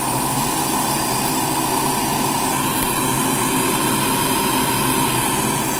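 Steady faint hiss of workbench background noise, even throughout with no clicks or beeps.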